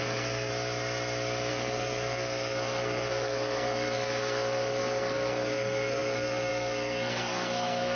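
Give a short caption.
An engine running at one steady speed.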